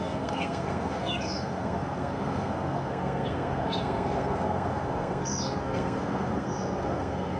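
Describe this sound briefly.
Small birds chirping over a steady low rumble.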